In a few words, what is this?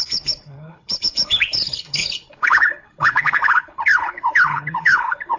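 shama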